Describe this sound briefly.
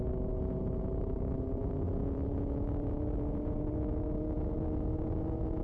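Motorcycle engine pulling under gradual acceleration.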